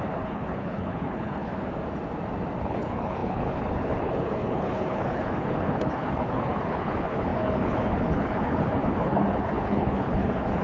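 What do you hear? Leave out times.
Jet airliner passing.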